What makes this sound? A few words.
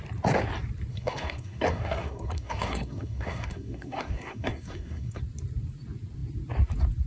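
footsteps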